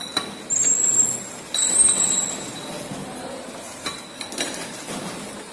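Automatic bottle labeling machine running: glass bottles clinking along the conveyor with sharp clicks. Two short high-pitched whines come in the first half.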